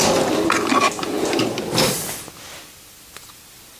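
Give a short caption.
Handling sounds: hands and hand tools knocking, clicking and scraping on the cast housing of an old electric motor.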